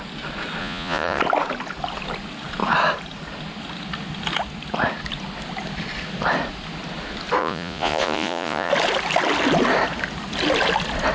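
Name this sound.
water splash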